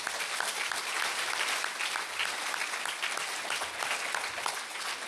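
Audience applauding a finished lecture: many people clapping together, dense and steady.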